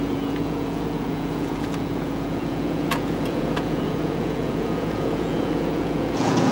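A motor vehicle's engine running steadily, with a few light clicks over it. Near the end the sound shifts and gets louder.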